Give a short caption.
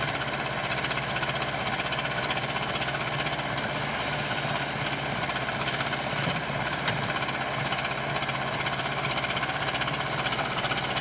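JCB backhoe loader's diesel engine running steadily.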